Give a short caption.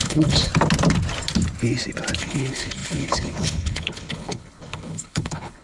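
Clattering and knocking of fishing gear against a canoe's hull while a just-landed brook trout is handled.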